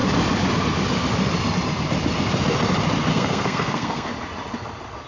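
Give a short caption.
Indian Railways WAP-4 electric locomotive and its passenger coaches passing at speed. The rumble builds as the train approaches.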